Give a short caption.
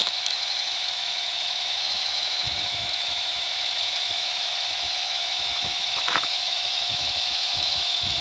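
Electric drive motor and gearbox of an HG P402 RC scale truck whining steadily as it drives through snow.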